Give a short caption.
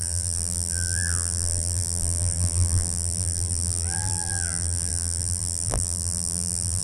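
A steady, high-pitched insect chorus over a low rumble of wind.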